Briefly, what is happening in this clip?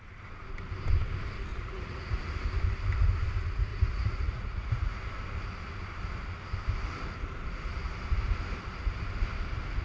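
Wind rushing and buffeting over the action camera's microphone, over the steady hiss of skis sliding on snow during a downhill run.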